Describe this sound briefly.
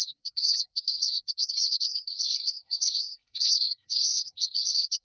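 Common myna nestlings begging for food.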